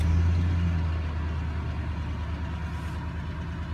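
Lincoln Navigator 5.4 L DOHC 32-valve V8 catching on a cold start and settling into a fast cold idle. It is loudest in the first second. It runs with a slight sustained rattle on startup, which the owner puts down to the timing chain and a tired tensioner.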